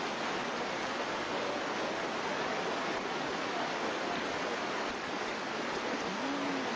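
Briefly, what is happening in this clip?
Flooded river rushing in a steady, even torrent of water noise.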